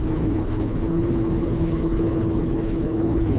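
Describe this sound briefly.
Sea-Doo Fish Pro 170 personal watercraft running at speed across the water.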